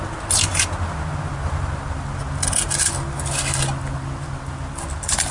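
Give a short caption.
Kitchen knife scraping and nicking the dry papery skins off garlic cloves.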